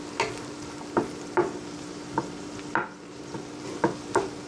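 Wooden spatula stirring diced potatoes, carrots and peas in a non-stick frying pan. It makes irregular light knocks against the pan, about ten in all, over a faint sizzle.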